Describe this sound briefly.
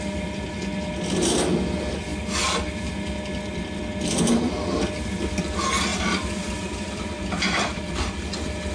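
Benchtop pillar drill motor running steadily with a constant hum, while the bit cuts into an aluminium block in a dozen or so short grinding bursts.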